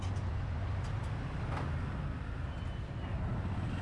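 Steady low engine rumble of street traffic, with a few light clicks and knocks near the start and once around the middle.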